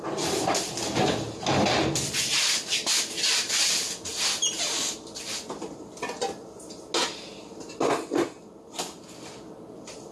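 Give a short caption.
Kitchen clatter: dishes and utensils clinking and knocking in scattered clusters.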